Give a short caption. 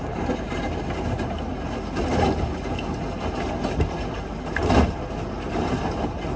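Beko B3W5942IW washing machine in its final rinse: the drum turning the wet load so the water sloshes over a steady low hum.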